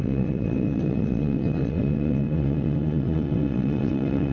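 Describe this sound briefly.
Airbus A320 jet engines at takeoff thrust, heard from inside the passenger cabin during the takeoff roll and climb-out: loud, steady engine noise with a constant hum, unchanged through liftoff.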